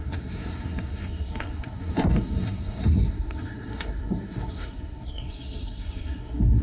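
Footsteps and handling thumps and clicks from someone walking around a parked car, over a low outdoor rumble. The loudest thump comes about two seconds in, and there are further thumps about two and a half seconds in and near the end.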